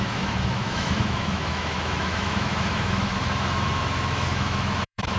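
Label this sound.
crane engine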